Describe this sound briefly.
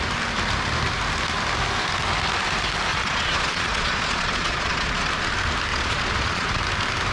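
HO-scale model trains rolling past on sectional track: a steady rattle of metal wheels on the rails with small clicks at the rail joints.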